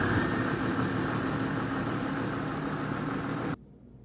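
Ninja countertop blender running at full speed, grinding soaked rice and water into a batter. Its motor climbs in pitch as it spins up, runs steadily, then cuts off suddenly about three-quarters of the way through.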